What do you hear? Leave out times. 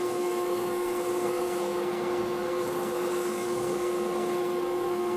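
Wood lathe running with a steady whine, and the hiss of a steel tool cutting a spinning wooden handle blank.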